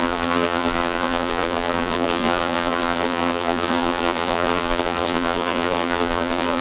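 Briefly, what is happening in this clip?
A small rocky stream flowing and trickling over stones in a low cascade: a steady rush of running water with little bass.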